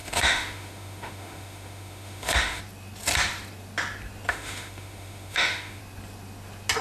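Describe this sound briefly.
Kitchen knife cutting strawberries into small cubes on a wooden cutting board.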